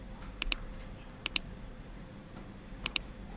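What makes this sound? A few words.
computer mouse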